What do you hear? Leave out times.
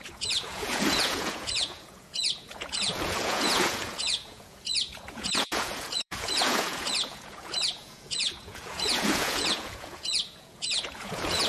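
Paddle strokes in water from a stand-up paddle board.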